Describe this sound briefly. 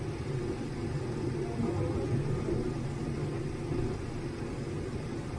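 Combine harvester running steadily while cutting corn, heard from inside the cab as a continuous low rumble of engine and threshing machinery.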